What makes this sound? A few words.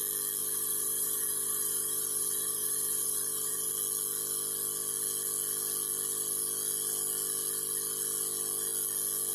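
hiss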